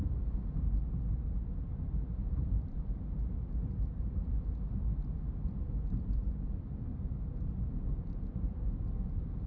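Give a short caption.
Steady low rumble of a car on the move: road and engine noise, with no changes in pace.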